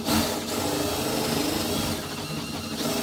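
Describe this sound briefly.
DeWalt cordless drill boring a hole through a wooden RV cabinet panel.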